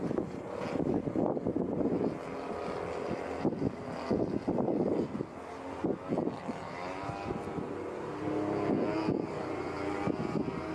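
The 26cc single-cylinder two-stroke gas engine of a Katana 63-inch fun-fly RC airplane runs in flight, its pitch rising and falling as the throttle changes through aerobatic manoeuvres. Uneven rushing surges sit over the engine note.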